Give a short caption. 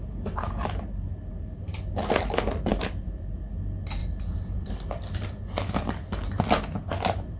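Coloured pencils clicking against each other and paint tubes crinkling as hands pick pencils out of a pile of paint tubes. The handling sounds come in short irregular rustles and clacks.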